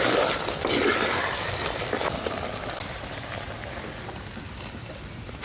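Thick mushroom and pea curry bubbling and sizzling in an earthen pot, with a wooden spatula knocking and scraping through it. The sizzle fades away as the pot comes off the heat, and a few light clicks sound near the end.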